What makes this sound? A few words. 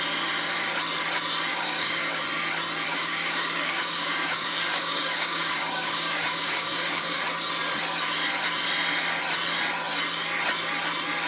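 hair dryer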